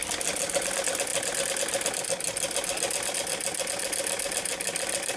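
Sewing machine stitching a seam at a steady speed: a fast, even clatter of the needle with a steady hum underneath, starting just after the beginning.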